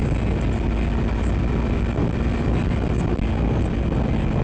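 Yamaha R15 motorcycle's single-cylinder engine running steadily at a cruise of about 70 km/h, under loud wind buffeting the microphone.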